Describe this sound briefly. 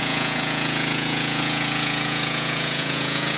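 Gas pressure washer's Subaru engine running steadily, with the hiss of water spraying from a 15-inch surface cleaner onto concrete.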